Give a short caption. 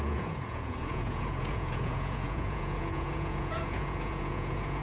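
ACCO side-loader garbage truck running steadily while its hydraulic arm grabs, lifts and empties wheelie bins; the engine revs up briefly several times with the lift cycles. Several sharp bangs come as bins are shaken out and dropped back down.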